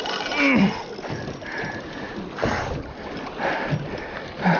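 Small boat on open water, with wind on the microphone and water sloshing against the hull. A few short falling grunt-like sounds come through, about a second in and near the end.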